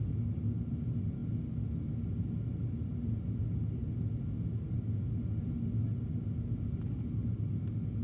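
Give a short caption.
Boeing 777-300ER cabin noise in flight, heard from inside the cabin: a steady, even rumble of engines and airflow with a low hum that does not change.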